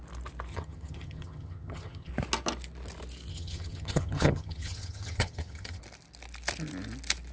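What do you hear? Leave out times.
Plastic shrink-wrap being torn and crinkled off a DVD case: irregular crackles and sharp clicks, with a few louder snaps, over a steady low hum.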